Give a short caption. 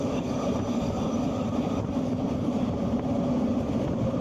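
SkyTrain car running along its guideway, heard from inside the car: a steady rumble of the running gear with a low hum, even throughout.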